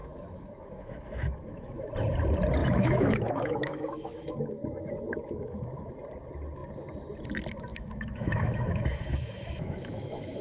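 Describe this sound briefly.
Scuba diver breathing through a regulator underwater: a short hiss on each inhale.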